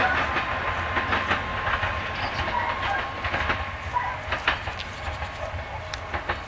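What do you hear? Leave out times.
TFC diesel multiple unit running away over station switches, its engine rumbling and its wheels clicking over the rail joints, fading steadily as it recedes.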